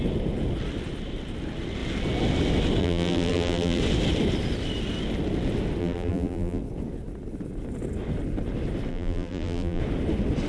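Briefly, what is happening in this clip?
Rushing wind buffeting a camera microphone on a tandem paraglider in flight.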